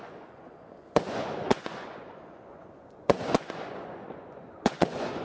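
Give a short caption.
A 16-shot fireworks battery firing.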